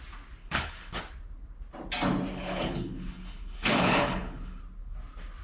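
Knocks and scrapes of sheet-metal pieces being handled, with a few light knocks early on and one louder clank about three and a half seconds in that dies away over about a second.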